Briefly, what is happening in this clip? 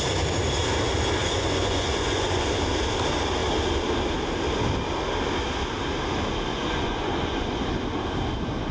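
Boeing 747-400 jet engines, first at low taxi thrust.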